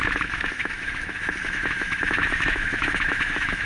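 Irregular knocks and clattering over steady wind noise from a moving, shaking body-mounted camera.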